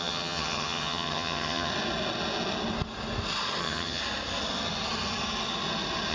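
Missiles launching from a warship's deck: the loud, steady rushing noise of the rocket motor's exhaust. The noise dips briefly about three seconds in, then picks up again.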